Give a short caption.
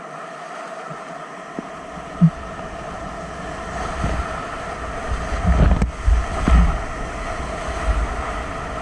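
River rapids rushing steadily, heard from a kayak paddling through them.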